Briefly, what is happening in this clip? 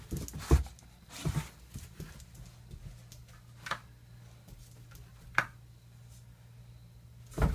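A dog moving about on a carpeted floor.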